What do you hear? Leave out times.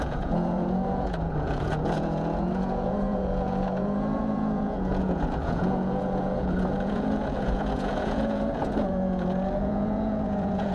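1972 Toyota Celica 2.0GT's twin-cam four-cylinder engine revving hard and dropping back again and again through gear changes and lifts, heard from inside the cabin at rally pace. Gravel crunches and stones rattle against the underside throughout.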